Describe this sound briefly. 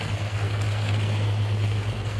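Lake water lapping and splashing among shoreline boulders, over a steady low hum.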